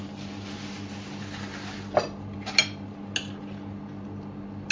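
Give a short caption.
A metal spoon clinking against dishes.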